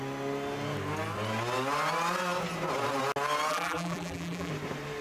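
Twin-engine 2002 Mini Cooper race car, with one engine in front and one in the rear, driven hard. The engine note climbs in pitch as it accelerates, cuts out for an instant about three seconds in, then runs on at a steadier, slowly falling pitch.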